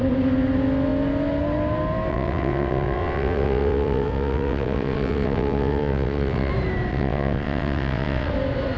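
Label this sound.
race car engine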